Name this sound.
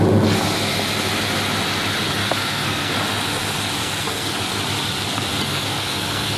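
sizzling pan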